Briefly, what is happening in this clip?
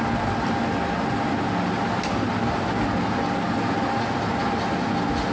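Steady hum of a running electric motor with a constant whine, starting after a brief moment of silence.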